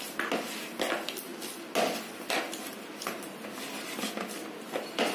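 A hand kneading mashed boiled potato in a plastic bowl: irregular knocks and clinks against the bowl, about one or two a second, as the fist presses and squeezes the potato into a dough.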